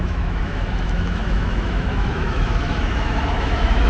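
A road vehicle approaching along the road, its low engine rumble and tyre noise growing louder near the end.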